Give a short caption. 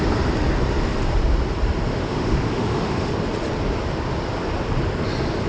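Ocean surf surging and breaking against rocks, a steady loud wash of water with wind on the microphone.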